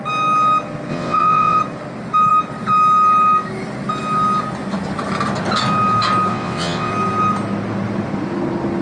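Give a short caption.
SV185 skid steer loader's diesel engine running while its reversing alarm beeps in short runs as it backs down the trailer ramps.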